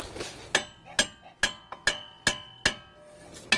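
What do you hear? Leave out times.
Sharp, ringing metal-on-metal blows on the front wheel hub assembly of a Ford F350.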